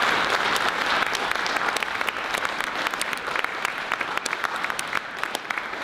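Audience applauding, many hands clapping together, the applause slowly thinning out and fading toward the end.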